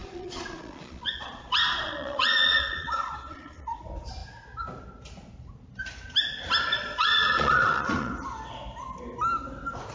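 Small dogs yipping and barking in short high-pitched calls, in several flurries, ending in a quick run of rapid yips.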